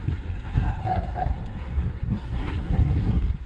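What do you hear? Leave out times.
Wind rushing over the microphone of a handlebar-mounted camera as a mountain bike rides through snow, with the tyres rumbling over the packed snow and scattered knocks from the bike.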